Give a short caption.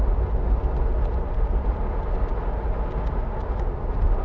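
Jeep Wrangler Unlimited Overland 4x4 driving at a steady cruise, with its engine running under a heavy, even rumble of tyre and road noise.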